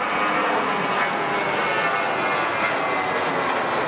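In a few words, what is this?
jet engine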